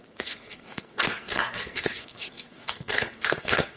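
A tarot deck being shuffled by hand: a run of quick, irregular flicks and slaps of card on card, starting about a second in.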